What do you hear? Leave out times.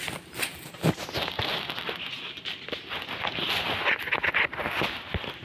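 Footsteps and rustling through a banana plantation's dry leaf litter and foliage.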